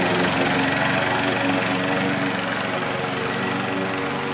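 Walk-behind gas lawn mower running steadily as it is pushed across the grass, getting a little quieter about halfway through as it moves away.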